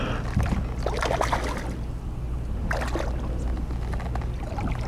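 Water splashing and dripping in a few short bursts as a small redfish is scooped into a landing net beside a kayak, over a faint steady low hum.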